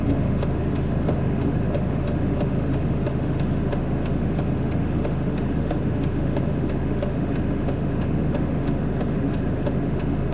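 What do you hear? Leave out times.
Steady engine and tyre hum of a car driving along a highway, heard from inside the car.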